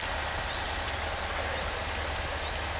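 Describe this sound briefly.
Woodland ambience.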